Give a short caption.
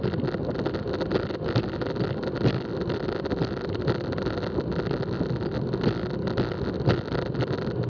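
Steady rush of wind over a bike-mounted action camera's microphone, mixed with the hum of road-bike tyres on asphalt, riding at speed in a bunch of cyclists.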